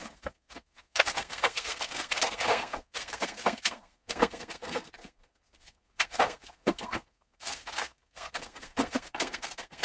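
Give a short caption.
Rustling and clatter of frozen food packages and plastic bins being handled and arranged in a pull-out freezer drawer, coming in irregular stops and starts.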